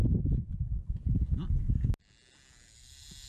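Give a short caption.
Wind buffeting the camera microphone.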